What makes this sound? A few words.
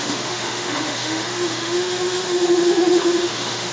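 water tap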